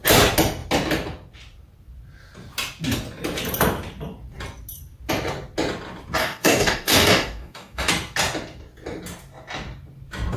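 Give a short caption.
Irregular metal clicks, scrapes and knocks from hand-fitting a leg screw into the steel end bracket of a garage door torsion spring.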